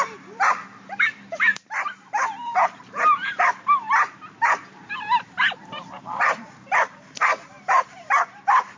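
Dog barking repeatedly, about two barks a second, with a few higher yelps in between: the aggressive barking of a leashed dog being agitated by a decoy with a stick in protection training.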